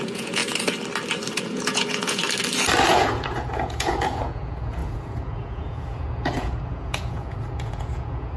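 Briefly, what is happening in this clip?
Blind-box packaging being handled.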